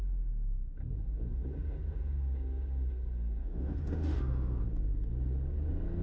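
Peugeot 107's 1.0-litre three-cylinder petrol engine heard from inside the cabin, held at raised revs at a standstill for a launch. About three and a half seconds in there is a short hiss, and then the engine note climbs as the car accelerates hard from rest.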